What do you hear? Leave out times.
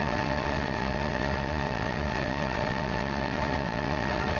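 Inside a 1992 Neoplan AN340/3 bus cruising at freeway speed: its Detroit Diesel Series 60 engine runs steadily under the rumble of road and tyre noise, with a steady high whine over it.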